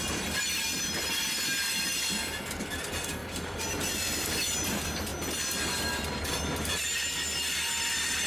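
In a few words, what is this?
freight train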